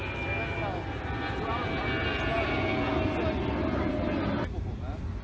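A steady engine drone with several steady tones over a low rumble, a few tones slowly falling in pitch, cutting off suddenly about four seconds in.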